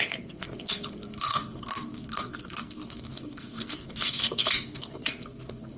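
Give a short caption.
Mouth sounds of eating seafood boil: wet lip smacks and chewing in quick irregular clicks, with a few longer slurps and finger-sucking.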